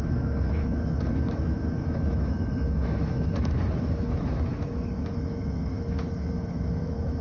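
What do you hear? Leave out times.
Cabin of a moving electric bus.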